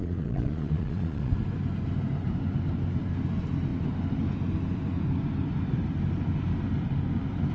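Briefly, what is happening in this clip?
A steady low rumble of wind and movement on the microphone as the camera is carried through standing rice, over a constant low engine drone from a rice combine harvester in the field.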